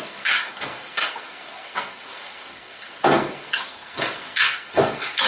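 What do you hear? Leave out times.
Rolling pin rolling strudel dough back and forth on a floured wooden pastry board.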